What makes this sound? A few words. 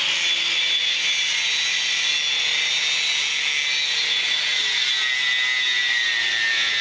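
power tool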